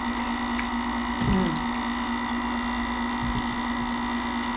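Electric chocolate fountain, running with melted cheese, giving a steady motor hum, with faint clicks of eating and a short low murmur about one and a half seconds in.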